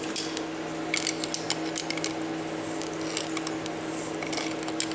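Slip-joint pliers clicking and scraping against the steel packing nut of a Western snow plow's hydraulic ram as it is tightened, a few scattered metal ticks, over a steady low background hum.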